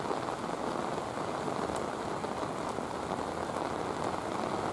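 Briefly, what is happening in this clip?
Steady rain falling through palm trees: an even, continuous hiss of drops that holds level throughout.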